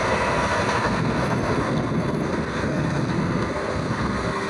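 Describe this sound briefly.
A farm tractor's engine running steadily under load as it drives a rotary tiller through wet rice-field mud.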